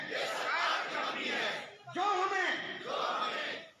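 A crowd of people reciting a pledge together in unison, loud and spoken rather than sung, in two phrases of about two seconds each.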